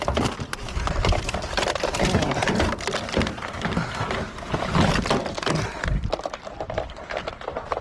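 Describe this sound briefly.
Rummaging through junk in a full dumpster.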